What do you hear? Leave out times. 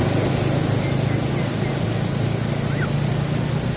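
Beach ambience.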